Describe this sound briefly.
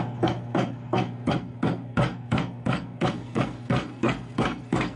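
Hammer striking a metal wedge being driven into the top of a walnut hammer handle, spreading the wood to lock the head on. A few blows, a short pause.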